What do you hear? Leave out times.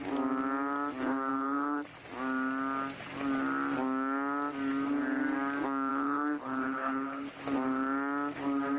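Kaloula bullfrogs (kodok kintel) calling in a breeding chorus after rain.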